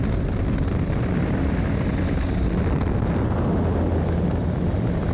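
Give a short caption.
Single-seat aerobatic airplane's engine and propeller droning in flight, a low steady hum that grows and fades, under loud wind rush on a camera mounted outside the aircraft.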